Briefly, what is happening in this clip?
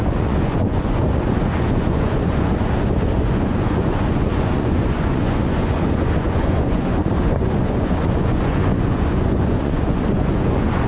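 Car driving at a steady speed: constant wind and road rumble, heaviest in the low end, with no changes.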